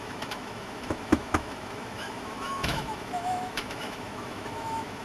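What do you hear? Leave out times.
Metal hand truck clanking and bumping on a concrete step.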